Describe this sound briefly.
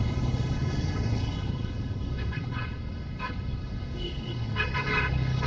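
Hella twin-tone horns on a Honda Activa scooter sounding in a string of short honks and a few longer blasts, over the low rumble of the scooter and street traffic.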